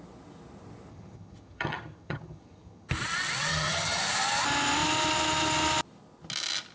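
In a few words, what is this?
electric screwdriver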